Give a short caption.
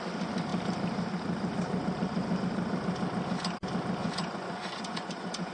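Small boat's engine idling with a steady, rapid pulse.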